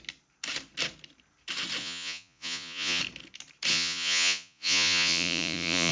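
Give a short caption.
DeWalt cordless drill boring a 5/16-inch hole into a cast-aluminium Powerglide transmission case.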